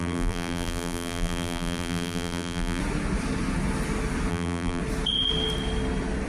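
Steady background hum and noise of a fast-food restaurant dining room. About five seconds in there is one short high-pitched tone that fades away quickly.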